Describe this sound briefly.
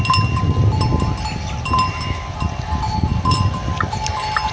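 A pair of yoked bulls pulling a wooden plough through dry soil: short bell-like rings at irregular moments over a low, uneven rumble.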